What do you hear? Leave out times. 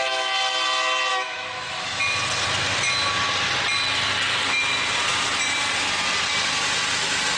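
Union Pacific diesel freight locomotive passing and sounding its multi-note horn in long, repeated blasts.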